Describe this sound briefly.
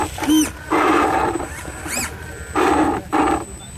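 Electric motor and gear drivetrain of an RC rock crawler whining in short stop-start bursts as it is throttled up a steep rock face, with pauses between them.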